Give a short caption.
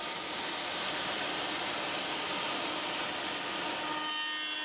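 Spindle shaper running a glue joint cutter, with a power feeder driving a wooden board through the cut: loud, steady machining noise with a constant hum.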